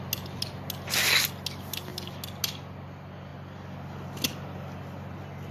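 A run of sharp clicks and knocks from handling PVC pipe and tools, with a loud hissing burst lasting about half a second around a second in, and one more click near the end, over a steady low hum.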